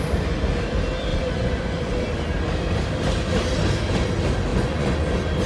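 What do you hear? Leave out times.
Freight train cars rolling steadily past, a continuous low rumble of wheels on rail. Brief high-pitched wheel squeals cut in now and then.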